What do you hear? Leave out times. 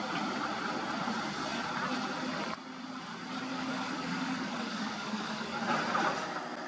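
Dump truck's diesel engine running steadily close by.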